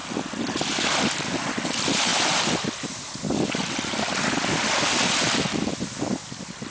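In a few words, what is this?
waves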